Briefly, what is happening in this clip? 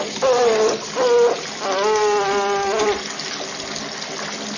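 Bathroom sink faucet running hard, water splashing into the basin.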